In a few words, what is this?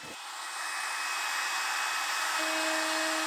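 router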